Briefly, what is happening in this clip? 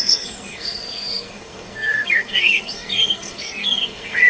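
Songbirds singing in short phrases of chirping notes, several of them ending in a fast high trill, with quiet pauses between the phrases.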